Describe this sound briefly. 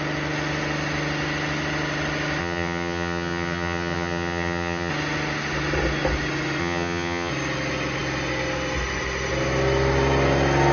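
Supercharged VQ37VHR 3.7-litre V6 of a Nissan 370Z Nismo on a chassis dyno, on a baseline power run.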